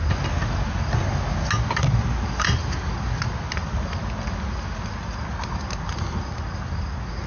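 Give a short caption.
Insects buzzing steadily at a high pitch.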